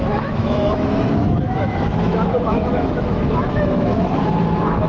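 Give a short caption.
A steady, low engine rumble, with people talking indistinctly over it.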